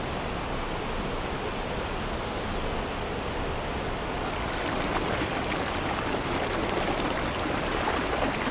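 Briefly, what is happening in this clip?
Water rushing steadily: a small waterfall pouring into a rock pool and a shallow stream running over rocks.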